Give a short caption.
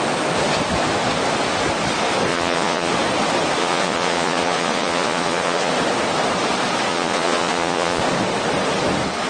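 Torrential downpour with squall wind gusting through the trees.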